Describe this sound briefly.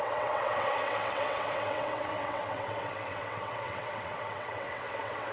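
Boeing 767's twin jet engines running at low thrust as the airliner rolls slowly along the runway.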